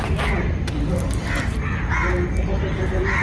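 A few short, harsh, caw-like bird calls, faint, over a steady low background rumble.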